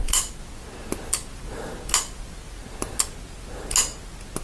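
Civivi Altus button-lock folding knife being opened and closed repeatedly, the blade snapping open and locking with a string of sharp clicks. The freshly reassembled action is working fine, with the blade centred.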